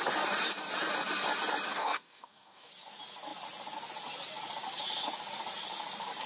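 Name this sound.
insects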